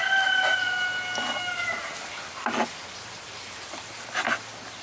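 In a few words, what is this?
rooster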